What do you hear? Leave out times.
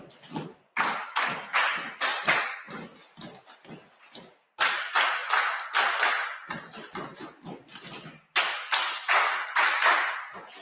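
A group doing body percussion together: rhythmic stomps on a wooden floor with hand claps and slaps, in fast phrases broken by short pauses.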